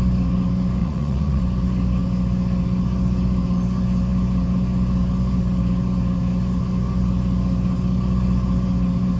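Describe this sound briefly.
2006 Jeep Liberty engine idling, heard from inside the cabin with no A/C load.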